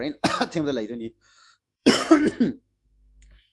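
A man clears his throat with a cough about two seconds in, after a second or so of short voiced sounds.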